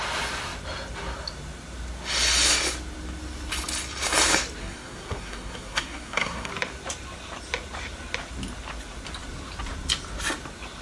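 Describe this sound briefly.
A person eating ramen noodles with chopsticks.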